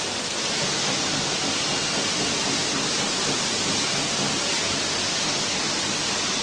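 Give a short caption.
A canning production line running, heard as a loud, steady rushing hiss with no clear rhythm.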